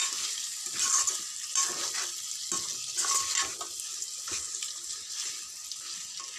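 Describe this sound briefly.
Pork and masala sizzling in an aluminium kadai while a metal ladle stirs and scrapes through it, with sharp clinks of the ladle against the pan.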